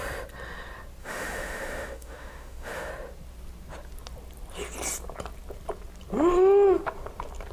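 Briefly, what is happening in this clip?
Close-miked chewing and slurping of creamy pasta noodles.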